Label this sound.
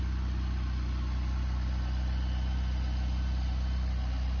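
car engine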